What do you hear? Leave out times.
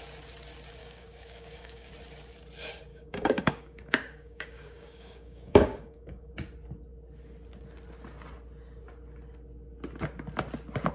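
Freeze-dried carrots and peas poured from plastic jars into a stainless steel pan, a dry rattling hiss in three spells, with sharp knocks and clinks of containers against the pan in between. A steady faint hum runs underneath.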